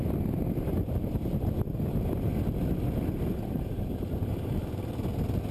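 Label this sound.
motorcycle engine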